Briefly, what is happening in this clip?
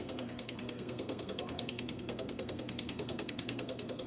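Sharp switching clicks from a home-built sequencer driving a vintage Otis elevator floor indicator as it steps its lamps from floor to floor.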